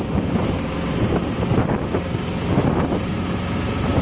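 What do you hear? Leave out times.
Auto rickshaw's small engine running steadily at cruising speed, heard from inside the open-sided cab, together with road and wind noise.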